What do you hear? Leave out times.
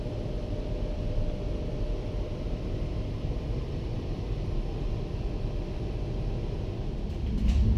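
CAF Urbos 3 tram heard from inside the passenger cabin while running.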